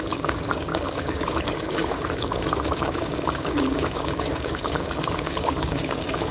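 Chicken karahi gravy simmering in a clay pot over a gas burner: a quiet, steady bubbling with many small pops and crackles.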